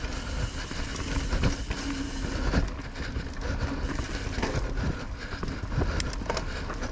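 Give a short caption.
Mountain bike riding over a rough dirt trail: steady rolling tyre noise with frequent rattles and knocks from the bike as it goes over bumps.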